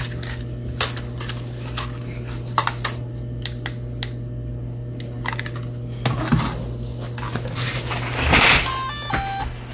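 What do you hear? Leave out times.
Scattered clicks and taps of a DJI Mini drone and its controller being handled on a desk.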